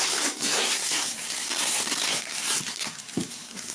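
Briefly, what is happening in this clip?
Clear plastic shrink-wrap film crinkling and crackling as it is pulled and peeled off a cardboard box, with irregular sharp crackles throughout.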